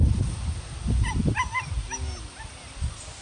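A puppy whimpering, a few short high whines in quick succession about a second in and a lower one just after, over irregular low rumbling noise.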